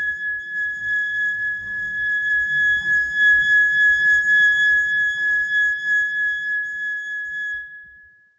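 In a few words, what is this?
tone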